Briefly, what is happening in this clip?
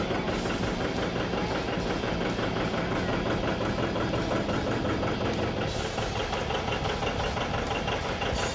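John Deere 820's big two-cylinder diesel engine running steadily with an even, rhythmic beat, just after being started by its gasoline pony engine.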